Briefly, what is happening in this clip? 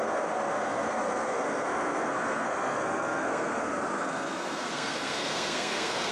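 Jet airliner engines running at taxi power, a steady whine over a broad rush.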